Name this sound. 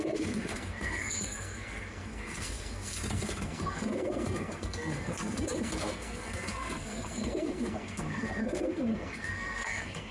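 pigeon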